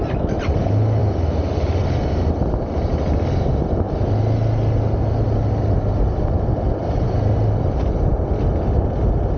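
Motorcycle engine running as the bike pulls away and rides off, with a dense wind rumble on the microphone and a low engine hum that comes and goes.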